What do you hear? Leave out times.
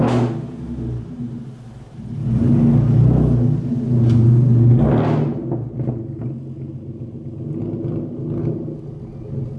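Hyundai Genesis Coupe 3.8's naturally aspirated V6, fitted with ported intake manifolds and throttle body, running as the car is driven out of a garage.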